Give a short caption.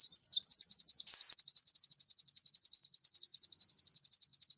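Songbirds singing long, very rapid, high trills of repeated notes, starting after a short pause.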